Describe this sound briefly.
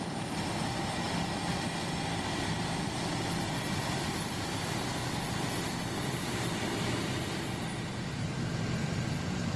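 Case IH Puma tractor's diesel engine running steadily as it drives past towing a header trailer.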